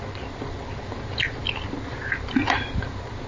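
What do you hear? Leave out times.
Close-miked chewing of rice and chicken curry eaten by hand, with about a dozen sharp, wet mouth clicks scattered through it.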